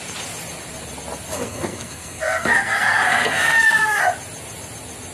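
A rooster crows once, a drawn-out call of about two seconds starting roughly two seconds in. A few faint clicks come before it.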